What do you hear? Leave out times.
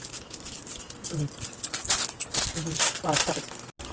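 Plastic snack wrapper crinkling and rustling in short, irregular crackles as it is handled.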